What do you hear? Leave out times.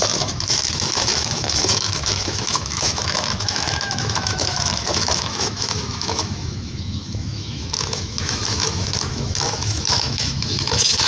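A dog chewing and biting a paper noodle cup: fast, irregular crinkling and crackling of the cup.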